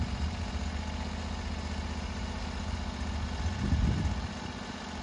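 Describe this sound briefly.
Norwood LumberMax HD38 band sawmill's engine running steadily under load as its band blade cuts along a maple log.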